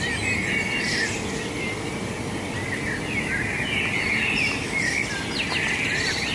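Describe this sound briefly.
Spring dawn chorus: many songbirds singing over one another in a dense, continuous stream of short high notes.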